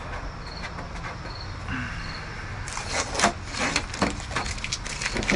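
Blue painter's tape being peeled off a plastic bumper panel: a run of short, sharp crackling rips starting about three seconds in.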